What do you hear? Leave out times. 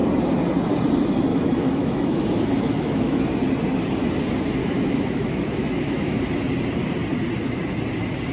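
Bucharest Metro train passing through the station.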